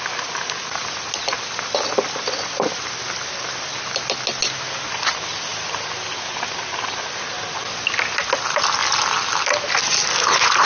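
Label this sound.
mortar and pestle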